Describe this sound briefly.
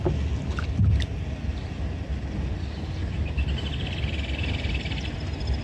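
Cast net being hauled back to a small boat by its rope, with water moving around the hull.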